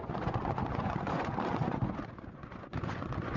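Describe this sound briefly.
Wind buffeting the microphone: a steady rushing noise that rises and falls.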